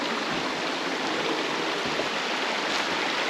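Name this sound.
stream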